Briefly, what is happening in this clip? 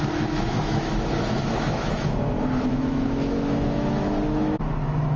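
Cars driven hard, heard from inside a following car: the engine revs up and down again and again with gear changes and throttle lifts, over tyre squeal from cars sliding sideways. The sound jumps abruptly several times.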